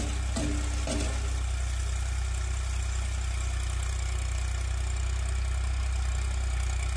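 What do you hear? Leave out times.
New Holland tractor's diesel engine running steadily while it pulls a rotavator through a field.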